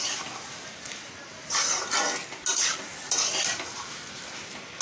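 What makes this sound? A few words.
spatula stirring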